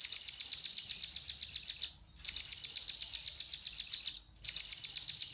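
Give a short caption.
Velvet-fronted nuthatches, male and female, calling.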